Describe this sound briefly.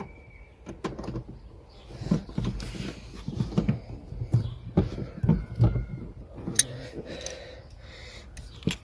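Scattered light clicks, taps and rustles of hands working behind a car's pedals, starting a nut onto the pedal box's bottom stud by hand.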